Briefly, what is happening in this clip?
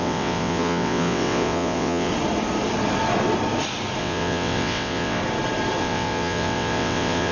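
Bench drill press running and drilling small knurled brass hinge barrels held in a jig, over continuous machine-shop noise. A thin high tone comes and goes as the bit cuts, with sharp clicks as parts are set in and taken out.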